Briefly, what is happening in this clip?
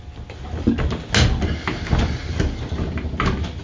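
Phillips screwdriver working the screws that hold the trip unit in a three-pole moulded case circuit breaker, with scraping, rubbing and short clicks and knocks of the tool and the plastic breaker case being handled on the bench.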